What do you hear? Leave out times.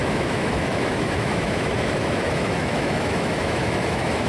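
Small river flowing: a steady, even rush of water.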